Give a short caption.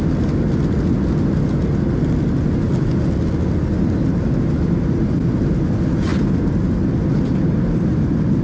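Boeing 737-800 takeoff roll heard from inside the cabin over the wing: a steady, heavy low roar of the CFM56 turbofans at takeoff thrust together with the rumble of the wheels on the runway.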